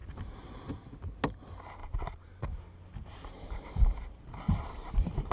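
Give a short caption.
Scattered clicks and knocks of someone moving about inside a boat with a handheld camera, with breathing close to the microphone swelling a few times.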